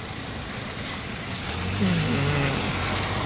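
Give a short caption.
City street traffic at an intersection: a steady background of passing motor vehicles.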